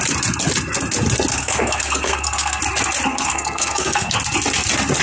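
Rapid, irregular tapping and knocking over a steady rush of sea and wind, as snoek are hauled aboard on handlines and flap against the wooden fish boxes on deck.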